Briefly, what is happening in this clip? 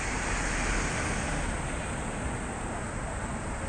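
Tatra KT8D5 articulated tram coming into the stop close by.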